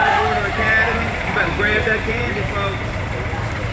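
Indistinct voices of people talking along the street, over a steady low rumble.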